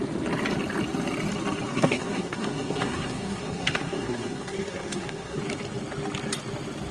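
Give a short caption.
HO scale AHM/Rivarossi dockside switcher locomotive running slowly: a faint, steady hum from its small electric motor and gears, with scattered light clicks. It is freshly serviced and running quietly and smoothly.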